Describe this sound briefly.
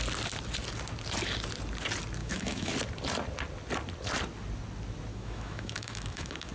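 Hands squishing, folding and pressing a large lump of glossy slime mixed with small beads, with sharp crackling and popping of trapped air.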